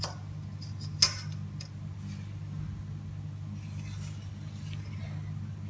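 A few light clicks and taps of a ruler being set down and shifted on a plastic card case, the sharpest about a second in, over a steady low hum.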